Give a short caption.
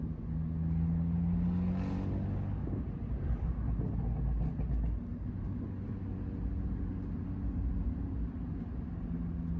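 Abarth 124 Spider's 1.4-litre turbo four-cylinder through a Monza exhaust with its valves wired open and a 200-cell sports cat, heard from the open cockpit as the car drives along. The engine pulls and eases off a few times.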